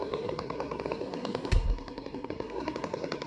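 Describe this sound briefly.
Chainsaw engine running steadily.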